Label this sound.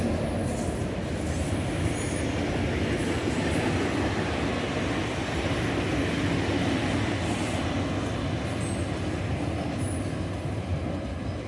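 freight train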